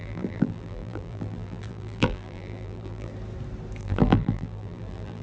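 Opened durian being handled on a table: a few knocks and clicks as husk pieces and pods are moved, one sharp knock about two seconds in and a short cluster of them about four seconds in, over a low steady hum.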